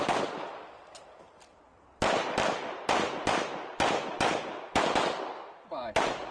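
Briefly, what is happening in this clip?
Handgun shots fired in quick succession, about a dozen in all, each with a short echoing tail. A string of four comes first.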